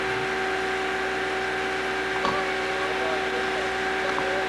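Steady hum and hiss of an old home-video camcorder recording, with a few faint short knocks, one near the start, one about two seconds in and one near the end.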